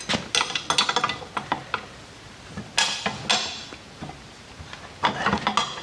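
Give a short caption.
Metal clinks and clatter of small hardware and a wrench: washers, a nut and a bulkhead fitting being handled and tightened on a fuel cell fill plate. Irregular sharp clinks, some ringing briefly.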